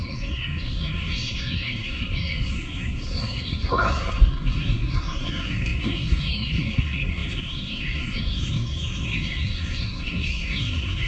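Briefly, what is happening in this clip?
Birds calling and singing, a steady stream of high chirps and twitters, over a low steady rumble.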